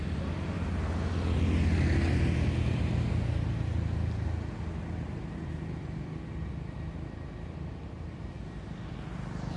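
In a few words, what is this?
road traffic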